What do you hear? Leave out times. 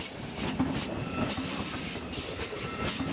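Deutsche Bahn ICE high-speed electric train passing close by at speed: a steady rush of wheels on rail with clatter and a faint high whine.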